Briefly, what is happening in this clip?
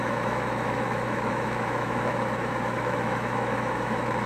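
Handheld gas torch burning steadily with a constant hiss as glass rods are melted in its flame, with a few brief clicks.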